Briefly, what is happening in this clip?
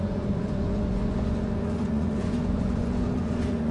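Scania CN230UD OmniCity double-decker bus engine and driveline heard from inside the lower deck as the bus drives.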